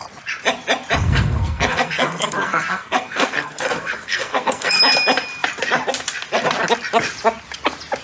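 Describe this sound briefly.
Chickens and roosters clucking as they feed, with many quick pecking taps as they peck food from a plate.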